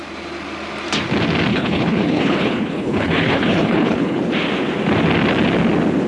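Heavy gunfire and shell explosions. A sudden blast about half a second in is followed by further blasts that run together into a long, loud din, which begins to fade near the end.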